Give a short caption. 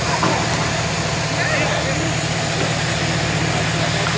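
A fire engine's engine runs at a steady speed, pumping water to the attack hose lines, heard as a constant low drone. Voices and a few short knocks come over it.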